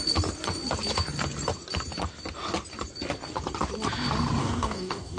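Horses' hooves clip-clopping on a stone path as a string of ridden horses walks past, with many uneven hoof strikes several times a second.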